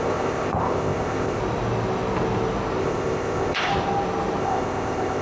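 Small metal parts of a vape kit being handled: a light click about a second in, then a sharper metallic tap near the middle that rings on for a second or so, as a small metal adapter is set down on a hard table. A steady low hum runs underneath.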